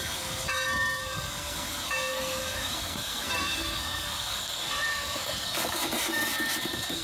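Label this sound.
locomotive bell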